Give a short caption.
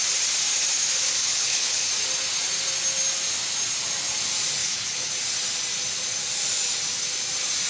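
Automatic sponge packing machine running while it wraps scouring sponges: a steady mechanical whirr with a high whine.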